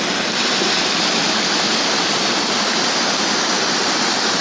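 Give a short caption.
Steady rushing of a small waterfall, water tumbling over rocks in a white-water cascade.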